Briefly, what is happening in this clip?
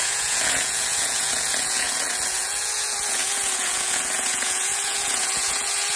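Saker mini cordless electric chainsaw running and cutting into a tree stump, a steady high-pitched motor whine that wavers slightly as the chain bites the wood.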